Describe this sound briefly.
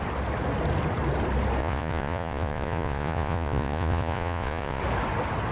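River water flowing and lapping along a stony bank, a steady rush.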